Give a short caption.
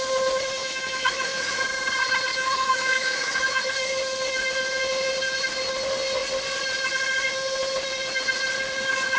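Cheap electric random-orbital sander with a hook-and-loop sanding disc running steadily against a car hood's clear coat. Its motor gives a constant whine over the hiss of the abrasive on the paint.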